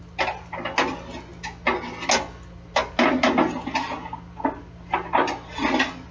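Wire rack of an Oster toaster oven being pushed and pulled in its slots, clanking and rattling in an irregular run of sharp metal clicks.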